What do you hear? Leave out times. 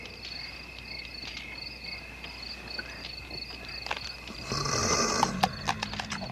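Crickets chirp steadily in rapid repeating pulses.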